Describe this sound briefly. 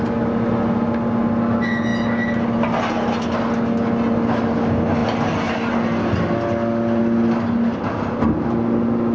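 Hydraulic metal scrap baler's power unit running: a steady mechanical hum from the motor and hydraulic pump, its higher tones shifting now and then, with occasional knocks.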